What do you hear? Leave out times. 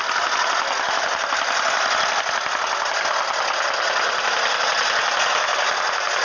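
Petrol vibratory rammer (jumping-jack tamper) running steadily with rapid, even strokes as its foot compacts the soil floor of a foundation pit.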